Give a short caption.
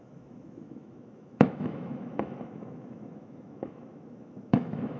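Aerial fireworks shells bursting: about seven sharp bangs, each trailed by a rolling echo.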